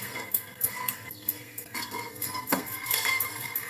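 Silicone spatula stirring fried lentil dumplings (bori) around a nonstick frying pan, with scraping and a few knocks of the spatula against the pan.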